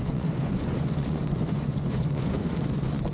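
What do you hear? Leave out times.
Strong wind buffeting the microphone, a loud steady rumble with a low drone underneath.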